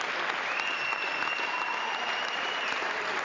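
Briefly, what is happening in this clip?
Audience applauding steadily.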